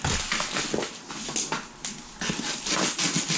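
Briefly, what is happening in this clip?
Scissors cutting open a paper mailer envelope, with irregular crisp snips and paper crackling.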